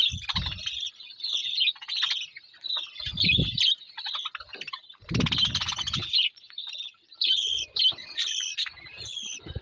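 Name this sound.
budgerigar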